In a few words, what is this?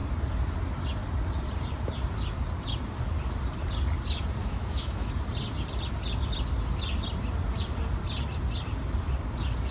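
cricket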